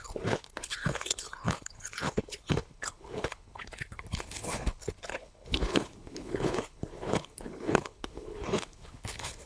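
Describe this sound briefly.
Refrozen shaved ice coated in matcha powder being bitten and chewed close to the microphone.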